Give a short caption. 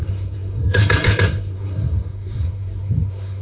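Metal springform cake pan full of batter knocked against the tabletop to settle the batter.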